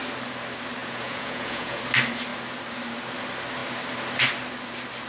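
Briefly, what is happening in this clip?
Kitchen knife cutting slabs of raw pork belly on a plastic cutting board.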